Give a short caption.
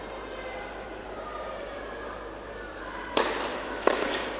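Tennis point on an indoor court.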